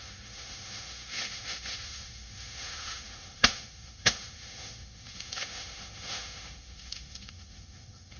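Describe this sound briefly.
Leafy plant stalks rustling, crackling and tearing as they are handled.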